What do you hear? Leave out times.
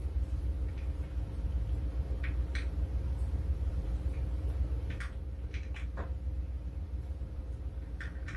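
Pomeranian eating dry food from a bowl: scattered crunches and small clicks of kibble against the bowl, some in quick clusters, over a steady low hum and rumble.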